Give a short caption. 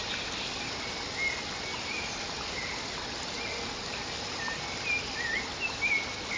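Forest birdsong: many short, high chirps and calls scattered through the whole stretch, with a few brief low notes in between.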